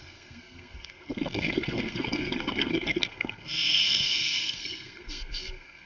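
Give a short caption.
Scuba diver breathing through a regulator underwater.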